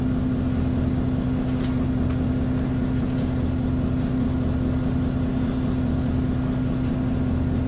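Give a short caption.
V8 diesel engine of an Isuzu KC-LV380N city bus, heard from inside the cabin.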